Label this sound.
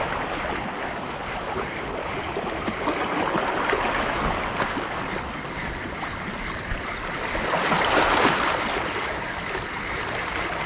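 waves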